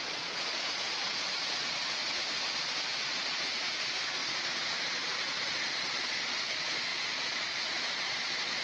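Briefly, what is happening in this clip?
Floodwater rushing through a channel and streets, a steady loud noise of fast-flowing water.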